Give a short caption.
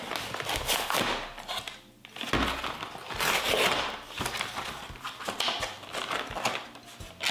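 Paper toy packaging being pulled apart and crinkled by hand: irregular rustling and crackling, with a few sharper tearing and snapping sounds.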